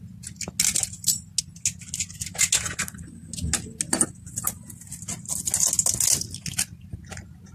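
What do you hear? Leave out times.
Eggshells cracking and crackling in the hands as two eggs are broken open and their whites separated from the yolks: several clusters of short, sharp crackles of shell.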